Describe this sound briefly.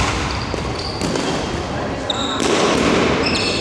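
A badminton doubles rally in a large wooden-floored sports hall: rackets repeatedly strike the shuttlecock with sharp cracks, and shoes give short high squeaks on the floor.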